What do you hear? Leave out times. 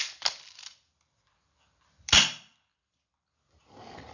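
Spring-powered Glock 18C replica airsoft pistol, converted to fire 6 mm BBs: a few sharp clicks as the slide is racked to cock it.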